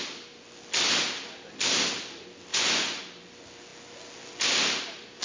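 Giant Van de Graaff generator firing artificial lightning onto a metal cage. There are six sharp cracks about a second apart, with a longer pause in the middle, and each one rings on in the hall's echo.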